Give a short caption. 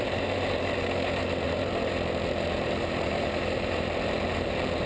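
A caged racing kart's small engine running hard under racing, heard onboard close to the engine. The sound is loud and steady, its pitch rising and falling slightly.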